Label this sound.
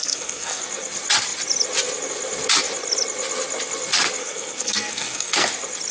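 digging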